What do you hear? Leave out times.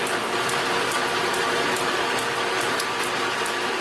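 Hamilton metal lathe running under power, its gear drive giving a steady whine and clatter, while a small drill bit in the tailstock chuck bores through the spinning steel hex stock.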